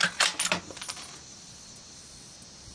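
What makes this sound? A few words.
rifle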